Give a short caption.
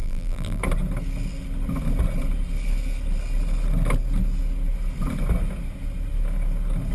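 Sportfishing boat under way: a steady low rumble of engine and water rushing along the hull, with a few sharp knocks.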